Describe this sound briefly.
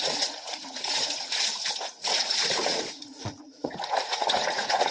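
Clothes being washed by hand in water: fabric rubbed and squeezed, with water splashing and sloshing in uneven bursts and a couple of brief pauses.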